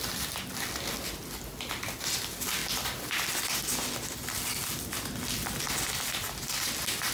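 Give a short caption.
A small paper packet filled with herbs being folded up by hand: faint, irregular crinkling and crackling of paper.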